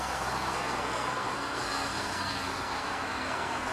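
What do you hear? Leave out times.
Road traffic going by.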